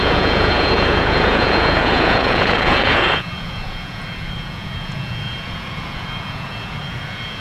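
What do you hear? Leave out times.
Cessna Citation business jet's turbofan engines running loudly on the ground during an engine adjustment run: a steady jet rush with a high whine on top.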